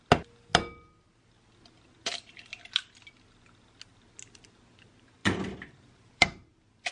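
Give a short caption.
A utensil scraping and tapping in a glass measuring cup of flour.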